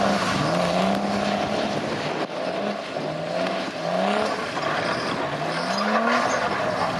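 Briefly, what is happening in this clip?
Nissan Skyline's straight-six engine revving hard over and over, its pitch climbing in repeated sweeps as the car drifts, over a hiss of tyres throwing spray off the flooded surface.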